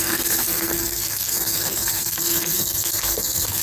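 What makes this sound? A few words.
frying food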